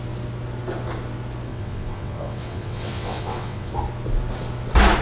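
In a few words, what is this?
knock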